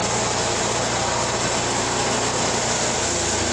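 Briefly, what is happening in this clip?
LASKI F500H stump grinder's engine running under load as its cutting wheel, freshly fitted with new teeth, chews into an ash stump.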